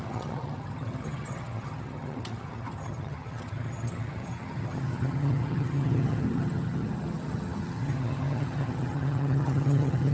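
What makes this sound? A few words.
vehicle engine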